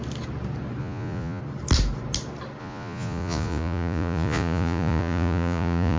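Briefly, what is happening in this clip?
Hammer blows on a steel nail puller dug into a freshly sawn pine board to work out something stuck in the wood. A few single strikes come first.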